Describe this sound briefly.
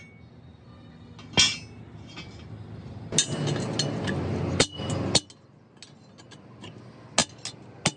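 Scattered hammer blows and metal clinks, some ringing briefly, on the steel of a truck rim.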